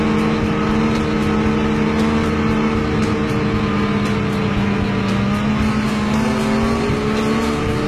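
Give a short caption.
Sport bike engine held at steady high revs through a long wheelie. The pitch rises and dips slightly a few times, and other motorcycles run alongside.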